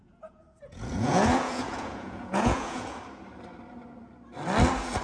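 Porsche GT4 flat-six, fitted with a modified aftermarket exhaust, revved three times from idle. Each rev climbs sharply in pitch and falls back. The first and last revs are the loudest and the middle one is a short blip.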